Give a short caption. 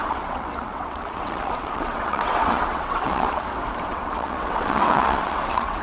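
Small sea waves lapping and breaking on a beach.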